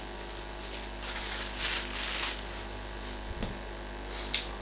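Clear plastic wrap being cut and pulled off a new fabric tool bag: a sharp click just as it starts, then crinkling rustles of the plastic, with a soft knock and another click later. A steady mains hum runs underneath.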